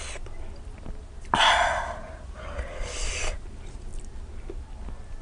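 A person breathing hard in three noisy breaths: one at the start, a louder one about one and a half seconds in, and another about two and a half seconds in. It is the hard breathing of a mouth burning from a super-hot chili chip.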